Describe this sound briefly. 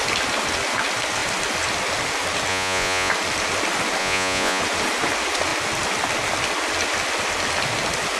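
Steady rain falling, with scattered individual drops ticking.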